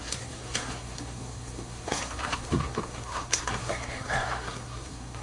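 Soft, scattered clicks and small crunches of people eating at a table: hard taco shells chewed and broken by hand, and a plastic cup picked up.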